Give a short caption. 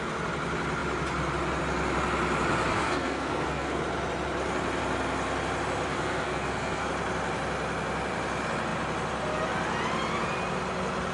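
Akerman H7MC wheeled excavator's diesel engine running steadily while the hydraulics work the boom, scrap grab and slew.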